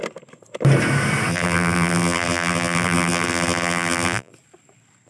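Dump truck's engine running loud and steady as the truck tips a load of sand, with a steady whine through it. It cuts in abruptly about a second in and cuts off abruptly a second before the end, after a few light plastic knocks from toys being handled.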